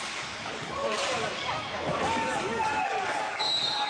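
Roller hockey goalmouth scramble in a hard-floored hall, with shouting voices throughout and sharp clacks of stick and ball about a quarter second and a second in. A short, steady, high whistle blast sounds near the end, typical of a referee stopping play.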